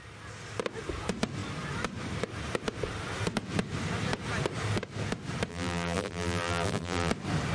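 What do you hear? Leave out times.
Aerial fireworks shells bursting in a rapid barrage of dense, overlapping bangs and crackles.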